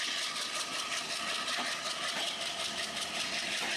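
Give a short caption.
Bangladesh Railway diesel-electric locomotive's engine running, growing louder as it pulls away past the camera.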